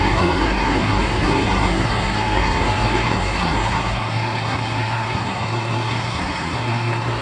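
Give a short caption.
International MaxForce DT466 turbo diesel running steadily while the Altec aerial boom is operated.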